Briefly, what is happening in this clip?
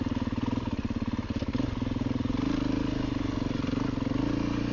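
Beta 350 RR's single-cylinder four-stroke engine running steadily while being ridden, holding a fairly even pitch with small rises and dips as the throttle changes.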